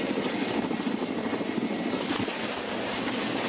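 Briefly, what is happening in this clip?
A helicopter flying close overhead at low height, its turbine engines and rotor running hard. A steady high turbine whine sits over the heavy rushing noise of the rotor.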